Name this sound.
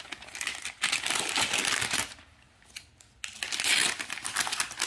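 wrapping paper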